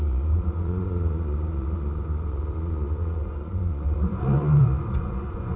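Rally car engine idling, heard from inside the cabin, with a couple of quick throttle blips near the end.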